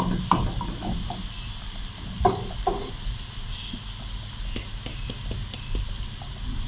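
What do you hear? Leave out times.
Chopped onions frying in hot oil in a non-stick frying pan, being browned for a tarka: a steady sizzle.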